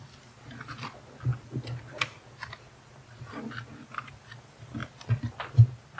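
Papers being handled and gathered up on a wooden lectern close to the podium microphone: faint scattered rustles and small taps, busier and louder near the end, with one sharper knock.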